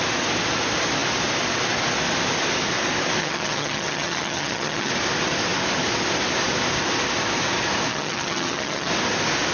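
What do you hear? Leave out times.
Steady rushing of falling water, unbroken throughout, with a faint low hum beneath it.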